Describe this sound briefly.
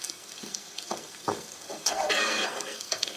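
Sliced onions sizzling as they fry on a high flame in a metal pot.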